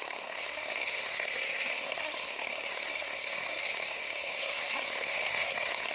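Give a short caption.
Handheld cordless shear's small electric motor running steadily, its reciprocating top blade buzzing in an even whir as it cuts through thick shrub branches.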